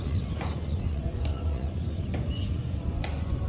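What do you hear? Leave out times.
Outdoor ambience of insects trilling steadily.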